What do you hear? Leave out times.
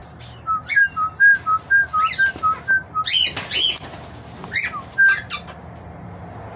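Aviary parrots, eastern rosellas and cockatiels, calling.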